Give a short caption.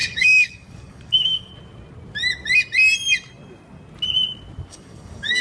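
White-bellied sea eagle calling.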